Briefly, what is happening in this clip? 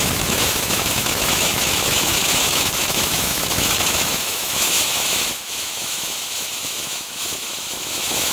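Fireworks fountain spraying sparks.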